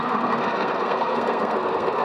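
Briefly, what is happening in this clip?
Cine film projector running: a steady mechanical whirr.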